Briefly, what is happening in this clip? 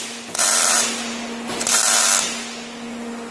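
MIG welder tack-welding steel flat bar to a car bonnet panel: a run of about six short sputtering bursts.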